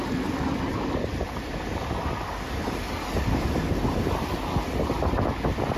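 Wind buffeting the microphone in a steady rumble, with harder, irregular gusts from about three seconds in.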